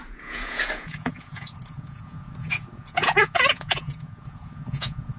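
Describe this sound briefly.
Handling noises from plastic drain pipe work: scattered clicks and taps of plastic fittings.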